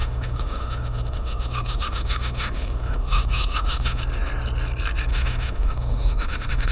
Sound effects > Objects / House appliances
HMNMisc-Blue Snowball Microphone Manual Toothbrush, Brushing Teeth Nicholas Judy TDC
A manual toothbrush brushing someone's teeth.